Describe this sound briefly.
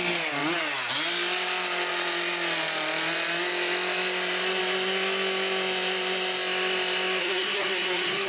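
Stihl two-stroke chainsaw running at high revs while carving into a wooden log. Its pitch drops and climbs back repeatedly, over a dozen times, as the throttle is worked and the chain bites into the wood.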